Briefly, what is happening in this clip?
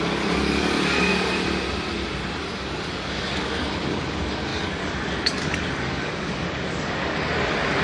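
Road traffic passing by.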